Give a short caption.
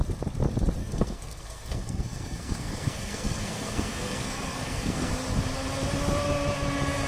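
A 4x4's engine revving hard under load as it tows a vehicle stuck in mud.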